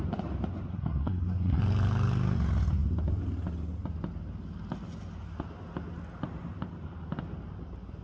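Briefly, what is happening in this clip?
Fireworks going off.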